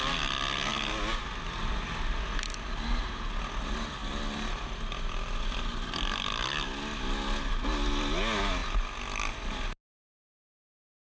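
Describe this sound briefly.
Off-road dirt bike engine running and revving, its pitch rising and falling with the throttle over a sandy track, with wind noise on the microphone.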